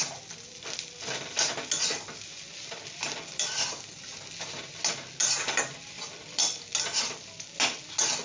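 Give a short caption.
Spatula stirring and mashing spiced boiled-potato samosa filling in a pan on the gas, with repeated sharp scrapes and knocks against the pan over a light sizzle.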